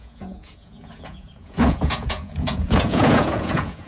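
A steel wheelbarrow loaded with split firewood rolls close by over wooden deck boards. Its wheel rumbles and the logs and metal tray knock and rattle, starting loudly about two seconds in.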